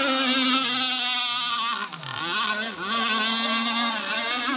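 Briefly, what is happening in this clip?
Several remote-control racing powerboats running flat out, their engines making an overlapping high whine whose pitch rises and falls as the boats pass.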